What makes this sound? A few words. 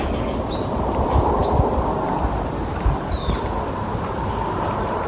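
birds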